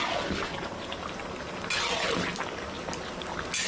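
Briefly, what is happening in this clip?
Long metal ladle stirring a large karahi of goat meat curry that is boiling hard.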